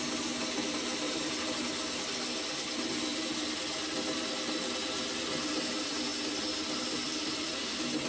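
Bandsaw running with a steady hum while its blade cuts through a small wooden block.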